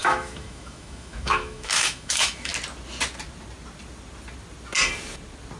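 Jiggly slime squished and pressed by hand against a glass tabletop: a string of short, faint squelches and pops, some with a brief squeaky pitch, the loudest about four and a half seconds in.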